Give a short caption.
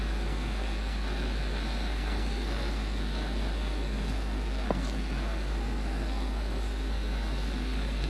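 Steady background noise, an even hiss over a constant low hum.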